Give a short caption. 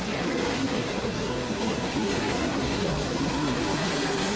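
Freight train of empty centerbeam flatcars and boxcars rolling past at close range.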